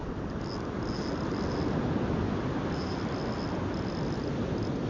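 Surf washing steadily, with the drag of a Shimano Nasci C5000 spinning reel squealing in short, repeated spurts as a large flounder runs and pulls line.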